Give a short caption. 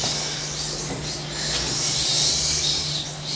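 Several people whispering together in a huddle: hushed, hissy surges of whispered talk with no voiced words, over a low steady hum.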